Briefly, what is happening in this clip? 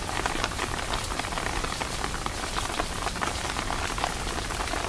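Steady rain falling: an even hiss scattered with many fine drop ticks.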